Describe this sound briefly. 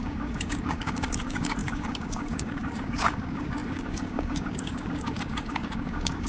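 Close-miked eating sounds: wet chewing, lip smacking and fingers squishing through rice and curry, as many quick small clicks over a steady low hum.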